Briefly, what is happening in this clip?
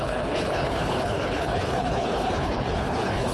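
WMATA 7000-series Metro train pulling out of an underground station: a loud, steady rumble of wheels on rail with a faint rising whine, echoing under the vaulted ceiling.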